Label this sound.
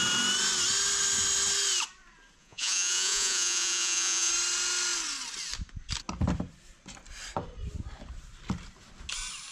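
drill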